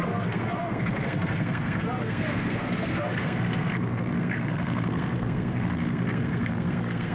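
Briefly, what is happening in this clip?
Medevac helicopter running steadily in flight, its engine and rotor making a loud, even drone as it comes in low to a landing zone.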